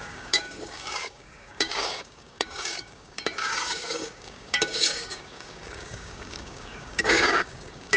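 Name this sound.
stirring spoon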